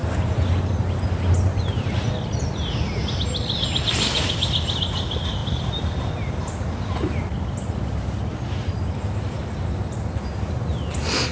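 A fishing rod cast out over the water: a swish and the reel spool buzzing briefly as the line pays out, about three and a half seconds in. Under it runs a low wind rumble, with scattered bird chirps.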